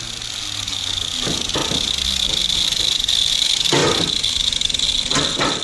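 Rusty sheet-metal truck dash section knocking and clunking a handful of times as it is handled on a steel bench, over a steady high-pitched whine that cuts off near the end.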